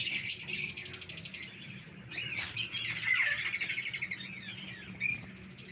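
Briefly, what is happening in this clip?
A large aviary flock of lovebirds (Fischer's and masked lovebirds) chattering together: a constant din of shrill, overlapping chirps and squeaks, with wings flapping.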